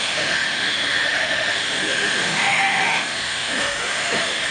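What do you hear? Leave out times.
Powered sheep shears buzzing steadily as a fleece is clipped off a sheep, with sheep bleating and people talking around it.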